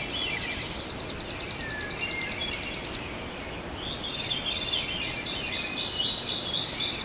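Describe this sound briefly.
Dawn songbird chorus.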